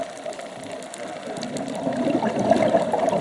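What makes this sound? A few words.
scuba bubbles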